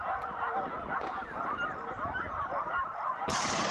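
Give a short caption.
A pack of hunting dogs baying and yelping at a wild boar, many voices overlapping without a break.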